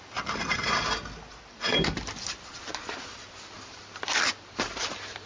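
Rear dual wheel and tire of a 2000 Chevy 3500 dually being worked off the wheel studs: scraping and rubbing of the wheel against the hub, with a loud knock about one and a half seconds in and another sharp clatter about four seconds in.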